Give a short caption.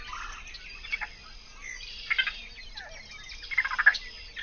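Animal calls.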